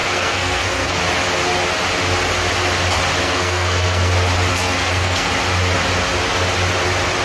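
Steady electric fan running: a low hum under an even rush of air, with a few faint ticks around the middle.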